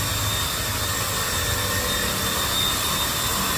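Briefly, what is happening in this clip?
Makita DHW180 cordless pressure washer running steadily: a constant motor and pump whine with high steady tones over a hiss.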